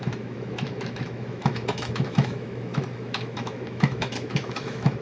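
Typing on a computer keyboard: irregular key clicks in short quick runs.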